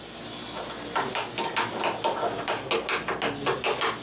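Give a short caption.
Sharp metallic clinks and knocks, several in quick runs, from clamps and tools being worked on a metal jig that holds bent wooden net frames. Voices can be heard in the background.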